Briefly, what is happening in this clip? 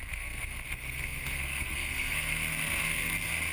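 Motorcycle engine running under way, its revs rising and falling with the bends and gear changes, with steady wind noise on the microphone.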